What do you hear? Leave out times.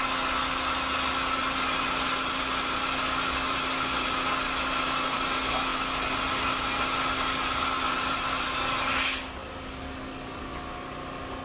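Powermatic 3520 wood lathe running, a steady machine whine with a constant hum beneath.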